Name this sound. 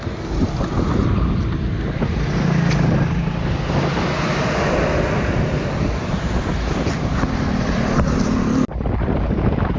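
wind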